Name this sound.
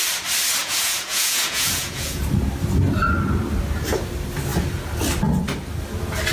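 sanding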